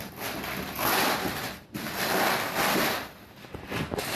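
Clear plastic shrink-wrap crinkling as it is peeled and pulled off a cardboard gift box, in three rustling bursts, the loudest about a second in. A few light clicks and taps follow near the end as the box is handled.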